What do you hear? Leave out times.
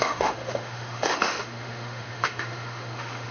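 Stainless steel food pans, lids and utensils clinking and clattering as they are handled.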